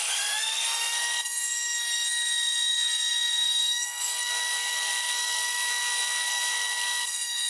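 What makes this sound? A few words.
router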